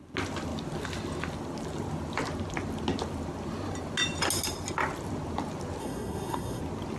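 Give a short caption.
Wooden spoon and chopsticks clinking and scraping against a ceramic bowl as curry rice is stirred and mixed.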